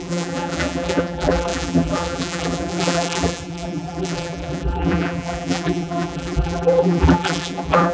Couloir de la SEGPA, collège de Saint-Estève, Pyrénées-Orientales, France - Ménage
Preneur de son : Nabil